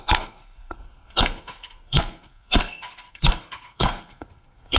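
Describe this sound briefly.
Rapid pistol fire from a 9mm Glock 17 MOS, many shots mostly fired as quick pairs, with short pauses between target arrays.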